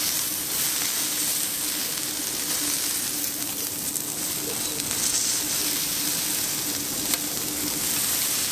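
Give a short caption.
Beef cubes sizzling on a hot teppanyaki griddle, a steady hiss, with a knife, carving fork and metal spatulas scraping and clinking on the griddle plate.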